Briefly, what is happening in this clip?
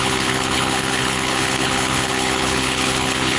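Bosch Bulldog rotary hammer with a half-inch concrete bit drilling into a concrete slab, running steadily at a loud level.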